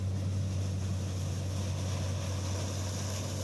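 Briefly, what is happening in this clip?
Diesel engines of a John Deere 3522 sugarcane harvester and the tractor hauling its cane wagon running steadily under harvesting load, a continuous low drone with a constant hum and no change in pitch.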